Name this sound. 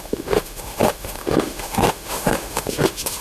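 ice chewing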